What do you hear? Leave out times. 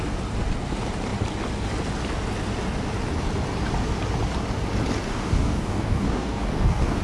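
Wind buffeting the microphone as an uneven low rumble, over the open-water ambience of a harbour.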